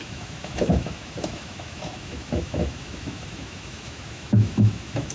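Containers knocking and bumping as someone rummages through a kitchen cabinet, a few soft knocks followed by two louder ones close together near the end.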